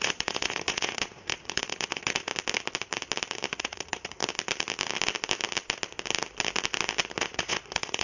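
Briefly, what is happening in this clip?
Ground fireworks fountain spraying with a steady hiss.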